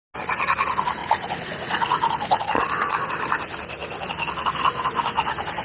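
A toothbrush scrubbing teeth in quick, irregular, scratchy strokes, starting just under half a second in.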